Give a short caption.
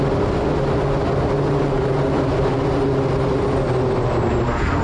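A Quest Kodiak's single PT6A turboprop engine and propeller running steadily through the landing flare, touchdown and rollout on a grass mountain airstrip.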